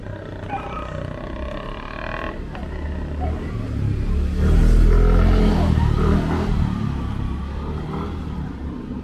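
A motorcycle passing close by, its engine swelling to its loudest about five seconds in, then fading as it rides away.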